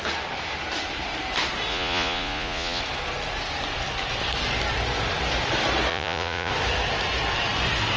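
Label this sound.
rain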